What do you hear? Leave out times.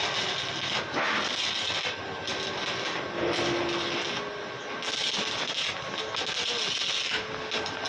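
Stick-welding arc from a Mitsushi 300S inverter welder crackling and sputtering irregularly as the electrode burns on steel.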